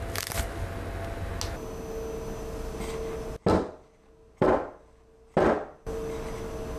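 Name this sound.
baking pan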